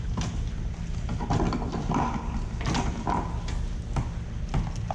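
Freshly caught saltwater catfish being handled against a kayak's side: scattered clicks and knocks on the hull, with a few short croaks about two and three seconds in. A steady low wind rumble on the microphone runs underneath.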